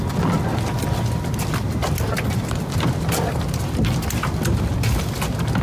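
Footsteps and a loaded wheeled cart rolling along a concrete dock, with irregular clunks and knocks over a low rumble; the sharpest knock comes about four seconds in.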